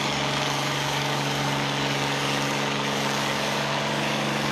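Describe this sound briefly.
Oliver tractor engine pulling a tractor-pull sled under load, held at one steady high speed.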